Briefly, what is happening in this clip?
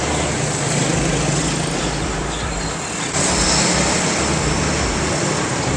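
Street traffic.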